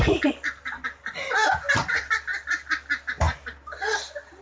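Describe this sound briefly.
A man and a woman laughing hard in rapid, repeated pulses.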